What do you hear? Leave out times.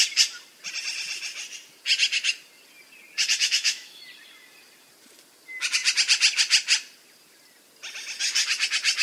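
Black-billed magpie (American magpie, Pica hudsonia) calling in bouts of chatter.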